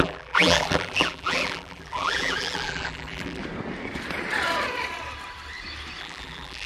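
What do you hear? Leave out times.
Electric RC basher trucks driving hard on dirt, their brushless motors whining up and down in pitch as they accelerate and brake, with several sharp knocks from the trucks landing and tumbling.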